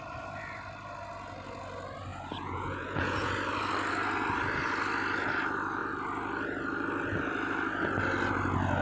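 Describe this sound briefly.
Massey Ferguson 375 tractor's diesel engine running hard under heavy load as it pulls a 13-tine cultivator set at full depth.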